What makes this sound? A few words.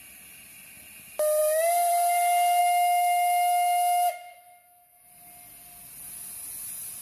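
steam locomotive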